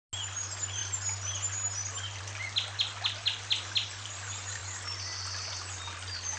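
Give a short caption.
Small birds chirping and calling, with quick runs of high notes, over a steady low hum.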